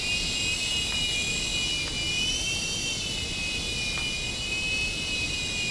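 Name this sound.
RC helicopter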